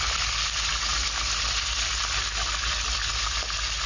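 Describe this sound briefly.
Fish frying in shallow hot oil in a frying pan: a steady, even sizzle, with a low steady rumble underneath.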